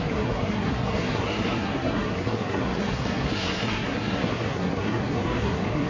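Loud, steady noise of heavy industrial machinery running, with a constant hum. A brief hiss comes about three and a half seconds in.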